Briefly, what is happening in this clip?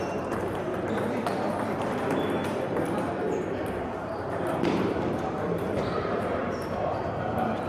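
Table tennis rallies: the ball clicks sharply off the bats and the table in quick, irregular runs, with more ball sounds from other tables mixed in. Voices murmur steadily underneath.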